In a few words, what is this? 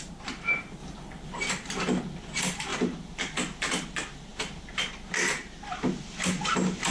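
lawn mower controls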